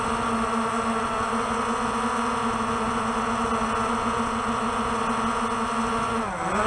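Walkera TALI H500 hexacopter's electric rotors humming steadily at a high pitch. Near the end the pitch drops sharply and swings back up as the motors briefly slow and speed up again. A low wind rumble sits underneath.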